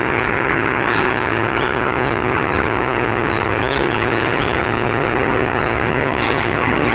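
Steady street traffic noise, with small birds chirping briefly again and again over it and a faint steady hum.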